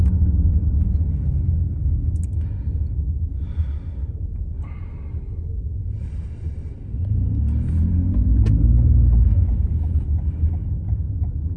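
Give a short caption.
Car driving through city streets, heard from inside the cabin: a steady low rumble of road and engine noise.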